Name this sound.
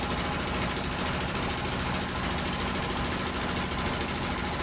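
boat engine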